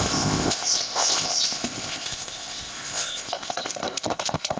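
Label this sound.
grinding stone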